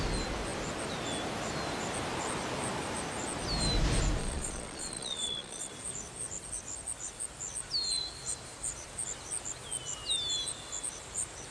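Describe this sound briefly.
Outdoor nature ambience.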